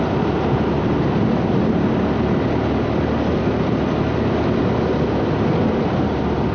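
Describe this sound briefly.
Honda Super Cub's small single-cylinder engine running steadily at road speed, mixed with wind and tyre noise on the microphone.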